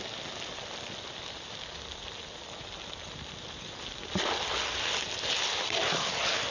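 Chicken in coconut-milk masala sizzling steadily in a kadai over a wood fire. About four seconds in, a spatula starts stirring it, and the sound grows louder and rougher, with scrapes and sharp clicks against the pan.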